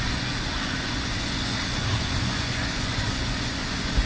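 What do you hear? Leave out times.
A pot of peas in coconut milk boiling hard on the stove, giving a steady bubbling with a low rumble underneath and a faint steady hum.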